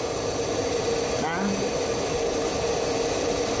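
Electric motor of a belt-driven gem-faceting bench running steadily, a constant hum with hiss and a thin high whine. The bench is knocking, which she puts down to loose discs and a disc holder lying on top of it.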